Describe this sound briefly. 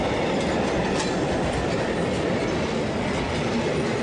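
Freight train rolling past close by.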